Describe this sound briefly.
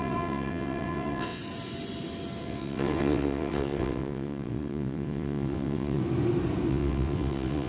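A Berlin U-Bahn train pulling out of the station.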